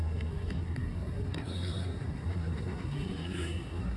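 Steady rumble of street traffic, with a few light clicks in the first second and a half.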